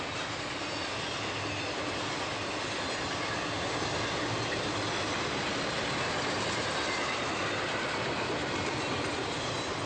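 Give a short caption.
Double-stack intermodal freight train's well cars rolling past at speed close by: a loud, steady rumble and clatter of steel wheels on the rails.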